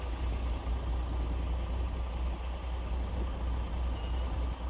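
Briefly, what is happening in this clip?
Heavy diesel earthmoving machinery running with a deep, steady engine rumble.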